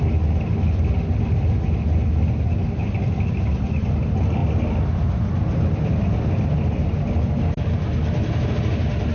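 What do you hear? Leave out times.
Classic muscle-car engines running at low speed in slow, crawling traffic, a steady deep exhaust note.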